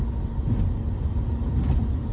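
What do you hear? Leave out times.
Tyre and road noise inside a Tesla Model 3's cabin at highway speed: a steady low rumble, with no engine sound since the car is electric.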